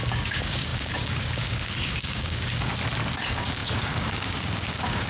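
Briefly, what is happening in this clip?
Light freezing drizzle ticking and crackling on ice-coated tree branches: a steady fine crackle with scattered sharper clicks, over a low steady hum.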